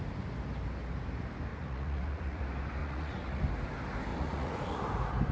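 Steady road traffic noise: the rumble of passing vehicles, swelling as one passes more loudly about four and a half seconds in.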